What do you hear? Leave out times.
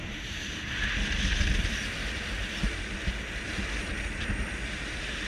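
Gusty wind buffeting the microphone, a heavy rumble, over a steady hiss of wind and sea.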